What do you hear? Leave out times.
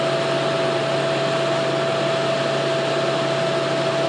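A steady machine-like drone.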